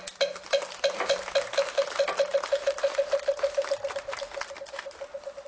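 Hollow wooden knocks on one steady pitch, spaced at first, then speeding up into a fast roll that fades away near the end. The struck-wood signal marks the close of a Buddhist dharma talk.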